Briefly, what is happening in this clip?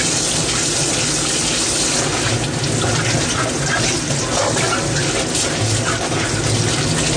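Kitchen tap water running and splashing into a stainless steel sink as dishes are rinsed by hand.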